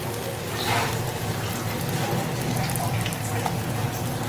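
Mashed-potato ring deep-frying in hot oil: a steady sizzle of fine crackling bubbles.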